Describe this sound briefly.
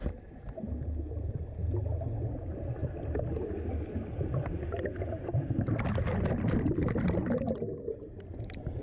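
Scuba diver breathing through a regulator, heard underwater.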